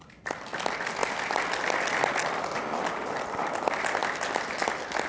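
Audience applauding, starting suddenly about half a second in.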